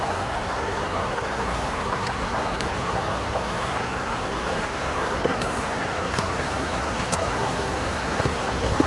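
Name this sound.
ambient noise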